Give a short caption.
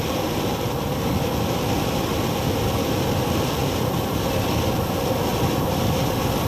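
Wind rushing over a handlebar-mounted action camera's microphone, mixed with tyre and road rumble from a bicycle coasting downhill.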